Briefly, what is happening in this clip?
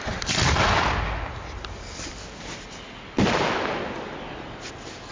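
Aerial firework shells bursting.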